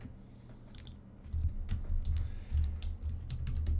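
Typing on a computer keyboard: a quick run of keystroke clicks, starting about a second in, as a password is entered.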